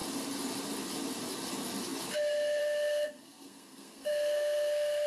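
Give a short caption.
Steam-locomotive sounds from an electric Porter 0-4-0 model locomotive.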